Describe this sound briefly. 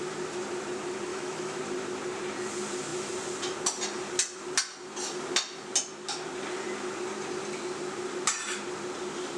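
Onions frying in a steel kadhai, stirred with a metal spoon that clicks and scrapes against the pan, over a steady hum from a running kitchen appliance.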